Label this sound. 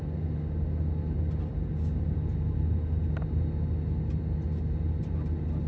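airliner cabin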